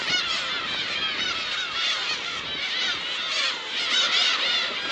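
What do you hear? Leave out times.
Colony of black-tailed gulls calling.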